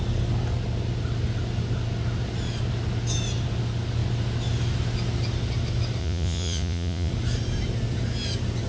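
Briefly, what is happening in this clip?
Outdoor yard ambience.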